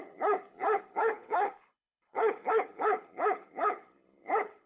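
A dog barking in quick runs: about five barks in a row, a pause of under a second, five more, then single barks.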